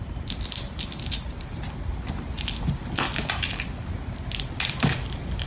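Scattered light clicks and taps from a cat's paws and body on a laptop keyboard as it bats at a wand toy, coming in small irregular clusters, the busiest about halfway through.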